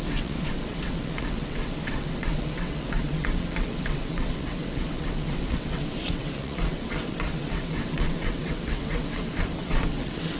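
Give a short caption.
Flat paintbrush stroking and dabbing paint onto a small textured canvas.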